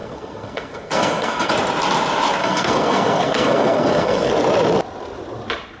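Skateboard wheels rolling loudly over rough brick paving, with two sharp clacks of the board striking the ground in the middle. The rolling cuts off suddenly, and another stretch of rolling starts near the end.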